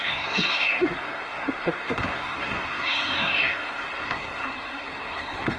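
Domestic cat meowing twice, each a short, wavering high-pitched call, the second about two and a half seconds in: the agitated cries of a cat confronting a robot vacuum. A robot vacuum's motor hums steadily underneath.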